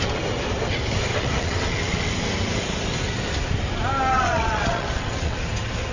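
Roadside street ambience: a steady low rumble of passing traffic, with a short voice call about three and a half seconds in.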